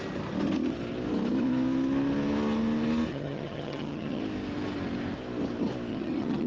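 Small two-stroke bike engine revving under acceleration: its note climbs steadily for about two seconds, drops away suddenly about three seconds in, then runs on at a lower, more uneven pitch.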